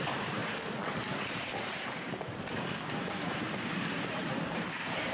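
Steady wash of ice hockey game noise in a rink: skates scraping on the ice and spectators in the stands, with no single event standing out.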